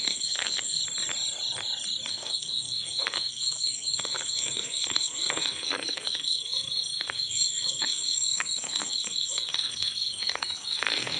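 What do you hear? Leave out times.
Night insects, crickets, keeping up a steady high pulsing trill.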